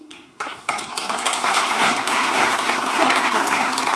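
Audience applauding. Scattered claps come about half a second in and build into steady applause by a second in.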